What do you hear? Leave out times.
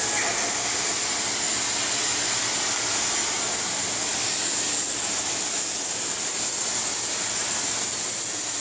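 Steady hiss of a portable carriage-mounted cutting torch cutting steel plate.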